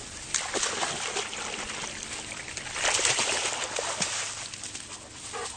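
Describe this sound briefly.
Puppies whimpering faintly over a steady rush of wind noise on the microphone.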